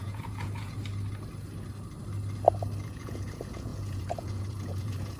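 Steel steamer pot on the boil, a faint steady low hum under a few light clicks, the sharpest about two and a half seconds in.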